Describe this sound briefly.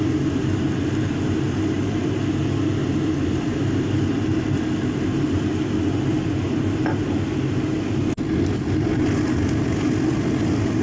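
Udon noodles stir-frying in a pan: a steady sizzle and rushing noise with a low hum, and a few light clicks of the tongs against the pan.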